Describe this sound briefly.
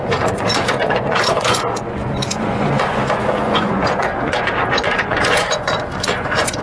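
Heavy steel tie-down chain clanking and rattling link on link as it is handled and hooked under a truck's frame. There are many irregular clinks and knocks over a steady low hum.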